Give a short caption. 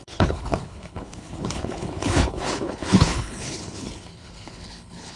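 Cardboard laptop box being handled and opened by hand.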